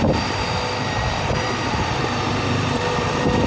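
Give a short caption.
Caterpillar TH407C telehandler's diesel engine idling.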